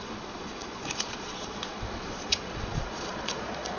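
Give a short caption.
Leather watch strap and buckle being handled and fastened on the wrist.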